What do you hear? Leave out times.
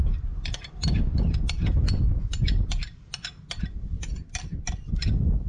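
A metal spoon scrapes and taps against a glass bowl as thick sour cream is scooped out, giving many sharp, irregular clicks over a low rumble.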